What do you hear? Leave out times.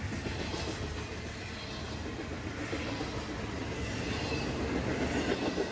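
Double-stack intermodal freight train's well cars rolling past.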